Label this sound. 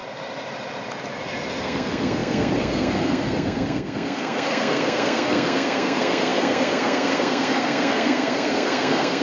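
freight train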